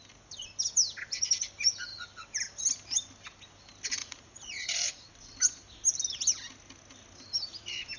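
Tui singing: a quick run of varied phrases of clicks, short whistles and gliding notes, ending with a long falling whistle near the end.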